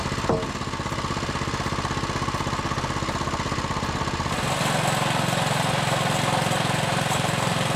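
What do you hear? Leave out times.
Frontier OS18 portable bandsaw mill running with its small gas engine, the blade working through a log.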